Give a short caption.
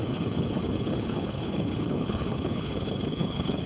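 Motorcycle running at a steady cruising speed of about 60 km/h, its engine mixed with wind and road noise on the onboard camera.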